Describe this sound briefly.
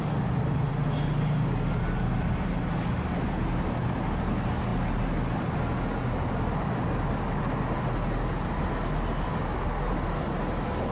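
Class 68 diesel locomotive pulling away under power: a deep, steady engine drone with a faint high whine that rises slowly in pitch.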